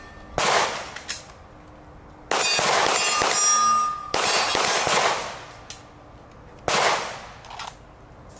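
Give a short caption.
Gunfire from a pistol and an AR-style carbine in quick, irregular strings of about twenty shots, each one trailing off in a short echo. Steel targets give a brief metallic ring after some of the hits.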